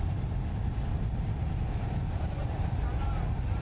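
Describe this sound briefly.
Steady low rumble of a slowly moving vehicle, with wind noise on the microphone, unchanging throughout.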